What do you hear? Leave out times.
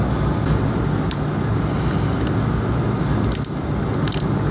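Scattered small clicks and cracks from a heat-aged, brittle plastic fuel injector connector crumbling as its pins are pried out with a pick, over a steady low hum.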